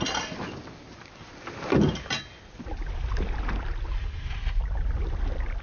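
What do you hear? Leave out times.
Canoe paddles dipping and pulling through lake water in repeated splashing strokes.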